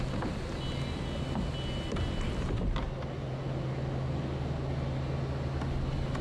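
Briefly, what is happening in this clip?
A steady low motor hum.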